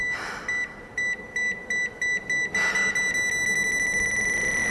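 Heart-rate monitor beeping, the beeps coming faster and faster until they run into one long flatline tone about three seconds in, with a rush of noise under it: the sound of a heart stopping.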